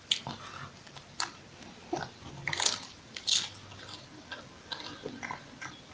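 A shih tzu crunching and chewing a cracker: faint, irregular crunches, the sharpest bunched around the middle, then smaller chewing clicks.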